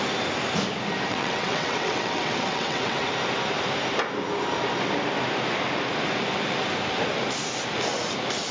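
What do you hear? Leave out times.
Sawmill log-handling line running: a loud, steady clatter and rumble of chain conveyors and electric motors, with a few knocks spread through it.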